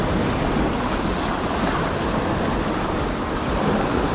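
Sea surf washing and foaming through narrow channels between coastal rocks, a steady rush of water, with wind buffeting the microphone.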